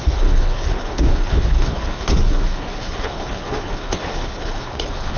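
A few irregular clicks from a computer keyboard and mouse as values are typed and parts are selected on screen, the loudest about two seconds in.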